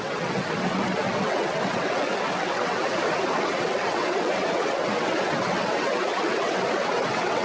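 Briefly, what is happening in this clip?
Mountain river rushing.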